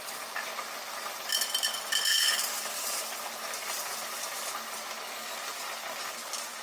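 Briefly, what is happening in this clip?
Wooden spatula stirring and scraping a tomato mixture in a stone-coated pot, with the food sizzling over the gas flame and a few sharp knocks of the spatula against the pot.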